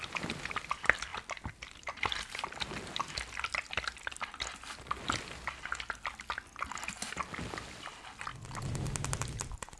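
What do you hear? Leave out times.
Liquid squeezed from a bottle dripping and crackling on a plastic bag wrapped over a microphone.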